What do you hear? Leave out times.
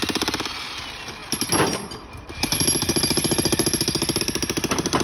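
Bosch Brute Turbo electric breaker hammer pounding concrete in several long runs, stopping briefly between them.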